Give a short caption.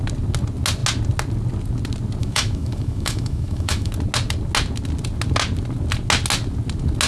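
Fireplace fire crackling: irregular sharp pops and snaps, sometimes in quick clusters, over a low steady hum of the flames.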